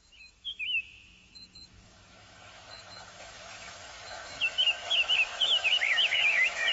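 Songbirds chirping over a fading-in outdoor ambience: a couple of quick chirps about half a second in, then a busy run of chirps from about four and a half seconds in. Faint high pips sound at intervals.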